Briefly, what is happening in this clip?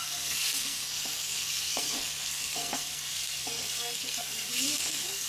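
Onions, tomatoes and green capsicum sizzling in hot oil in a stainless-steel kadhai while being stirred with a wooden spatula, with a few sharp clicks and knocks of utensils against the steel pan.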